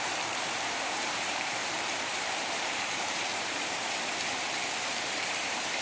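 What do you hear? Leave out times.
Heavy rain pouring steadily onto a cobblestone street and pavement: an even, unbroken rush of falling water.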